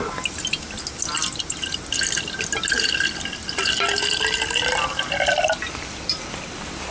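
Warm shochu poured in a thin stream from a ceramic tokkuri flask into a small ceramic cup over ice, trickling with small clicks, its pitch rising as the cup fills. The pour stops sharply about five and a half seconds in.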